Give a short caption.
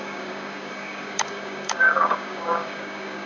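Computer mouse and keyboard clicks.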